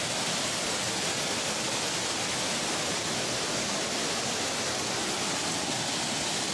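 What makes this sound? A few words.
waterfall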